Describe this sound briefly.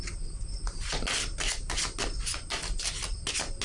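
A cricket chirping in a steady high trill throughout.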